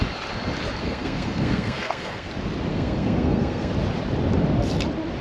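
Wind gusting on the microphone, with the sea washing against the jetty underneath.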